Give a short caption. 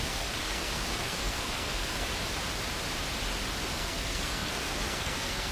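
Stroudwater Falls, a low, wide river waterfall, running with a steady, even rush of falling water.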